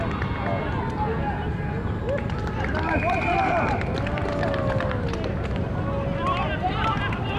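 Voices of a few spectators calling out and talking close to the microphone, with scattered short sharp knocks.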